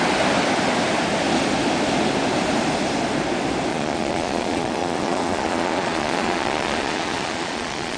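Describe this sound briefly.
Ocean surf breaking close to shore and washing up the sand.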